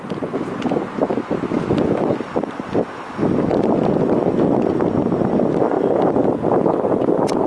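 Wind buffeting the microphone: a rough, uneven noise that eases off about half a second in and comes back stronger about three seconds in, with a few faint clicks.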